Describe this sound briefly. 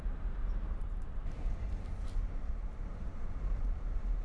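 Steady low road and engine rumble of a car cruising on a highway, heard from inside the cabin.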